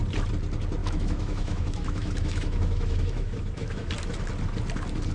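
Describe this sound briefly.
Outrigger fishing boat's motor running steadily under way, with water rushing and splashing along the hull and outrigger floats.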